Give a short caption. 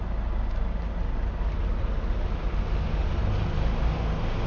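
Articulated lorry's diesel engine running as it pulls out of a loading bay and drives past.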